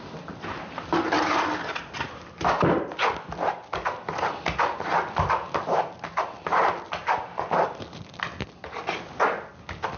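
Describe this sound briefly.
Steel trowel scraping and slapping wet cement-based floor patch (Ardex Feather Finish) across a particle-board subfloor in quick, irregular strokes, with a few longer drawn-out scrapes.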